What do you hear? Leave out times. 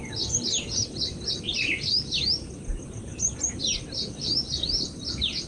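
Purple sunbird singing.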